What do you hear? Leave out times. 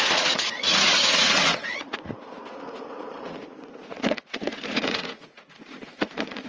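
Stanley SXPW22E electric pressure washer spraying its jet onto a lawn mower's deck and wheels.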